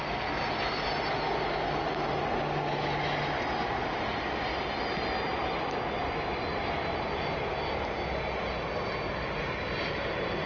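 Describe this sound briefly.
Boeing 777-200ER's Rolls-Royce Trent jet engines at taxi power as the airliner taxis away, a steady rush with a thin high fan whine.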